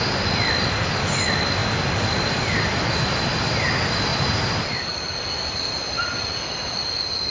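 Night-time jungle insect chorus of crickets and katydids: a rapid, very high pulsed chirp about six times a second that stops about four and a half seconds in, over steady high trills, with faint short falling notes repeating lower down.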